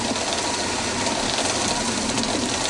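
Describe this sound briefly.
Traditional stone corn mill running, its spinning upper millstone grinding maize kernels that trickle in from a feed chute: a steady grinding rumble with a low rhythmic pulse.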